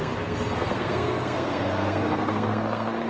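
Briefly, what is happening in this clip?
Scania semi-truck diesel engines with open exhaust pipes pulling away one after another, the engine note stepping up and down as they shift through the gears.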